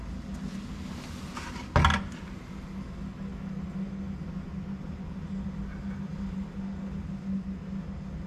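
A steady low hum of background machinery, with a single sharp knock about one and a half seconds in.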